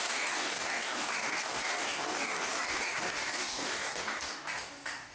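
Audience applauding steadily, dying away to a few last claps near the end.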